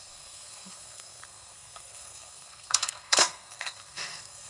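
Kitchenware being handled on a counter: a few sharp clinks and knocks about two and a half seconds in, the loudest a little after, with two lighter taps following, over a faint steady background.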